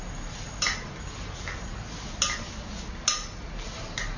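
A metal spoon clinking against a glass mixing bowl about once a second, each knock briefly ringing, as it folds bread dough over itself.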